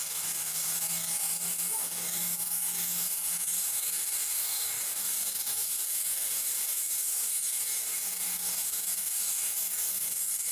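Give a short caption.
Band sawmill sawing a pine log: the band blade runs through the wood with a steady high hiss over a steady low hum.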